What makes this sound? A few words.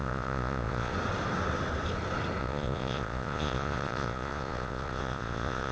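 wind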